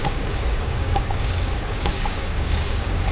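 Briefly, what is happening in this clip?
Computer mouse clicking.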